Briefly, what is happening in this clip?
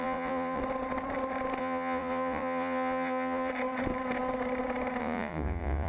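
Gasoline two-stroke engine of an RC racing boat, heard close up, running flat out at a steady high pitch over a hiss of spray and rushing water.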